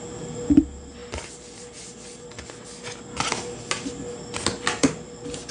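Tarot and oracle cards being set down and slid onto piles on a table by hand: a sharp tap about a second in, then a run of light clicks and rustles.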